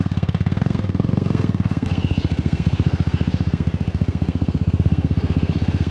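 Motorcycle engine running steadily, with a fast, even pulsing beat.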